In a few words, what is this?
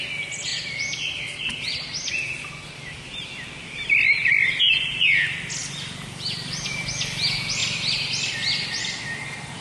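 bird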